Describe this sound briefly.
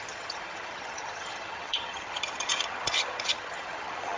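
Red wine poured from a glass bottle into a stemless wine glass: scattered sharp clicks and ticks of glass on glass during the pour.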